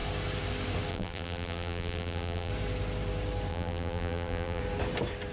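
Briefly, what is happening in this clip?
Concrete pump truck running under load as lightweight concrete is fed into its hopper.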